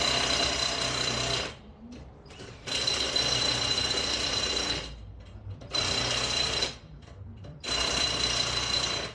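Impact wrench hammering in four bursts of one to two seconds each, with pauses between them, as lug nuts are run onto a car wheel during a tire change.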